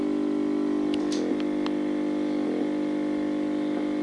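Steady electrical buzz with many overtones from a CRT television playing a VHS tape, with a few faint clicks about one and a half seconds in.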